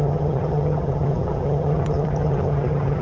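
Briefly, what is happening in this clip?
Steady, loud rumble of wind buffeting a bike-mounted camera's microphone at speed on a bicycle descent, with a few faint ticks.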